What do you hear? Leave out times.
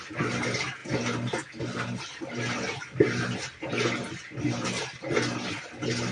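Whirlpool WTW4816 top-loading washer in the wash stage of a Normal cycle, agitating the load in water.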